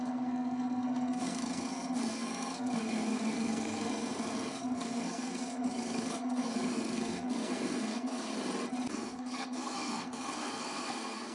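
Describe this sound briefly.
Wood lathe running while a scraper cuts into a spinning glued-up wooden blank: a continuous rasping, scraping noise peppered with small clicks of chips and shavings, over the lathe's steady hum.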